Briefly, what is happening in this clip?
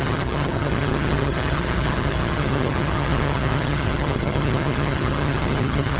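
Honda Super Cub C125's single-cylinder four-stroke engine running while riding.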